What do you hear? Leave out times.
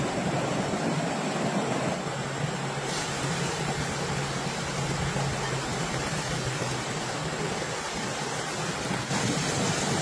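Shallow creek running over rocks: a steady rushing, with a few abrupt shifts in level.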